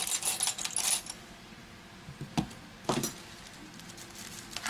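Handling noise from an LG X Power 2 phone with its back cover off and small repair tools: a quick run of light clicks and rattles in the first second, then a few single sharp clicks as it is set down and the tweezers come in.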